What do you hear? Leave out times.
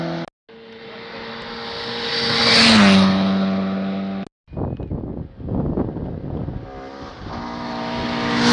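Rally cars, among them a Mk2 Ford Escort, passing at full speed one after another, three passes in all. Each engine note swells as the car approaches and drops sharply in pitch as it goes by.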